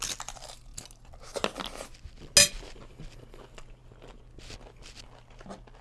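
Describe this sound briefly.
Crunching and chewing of Flamin' Hot Doritos nachos, the chips loaded with toppings, in irregular bites.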